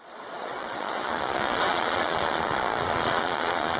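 Waves washing on a beach: a steady rush of surf that fades in from silence over the first two seconds.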